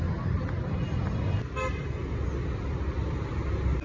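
A short vehicle horn toot just under two seconds in, over a steady low rumble.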